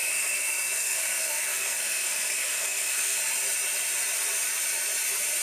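Abrasive cut-off saw (chop saw) cutting through a metal bar, a loud, steady, high-pitched grinding screech from the wheel biting the metal.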